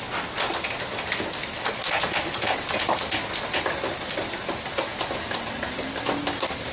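Marker writing on a whiteboard: a run of quick, faint scratchy strokes, with a few louder ones about two seconds in and again near the end.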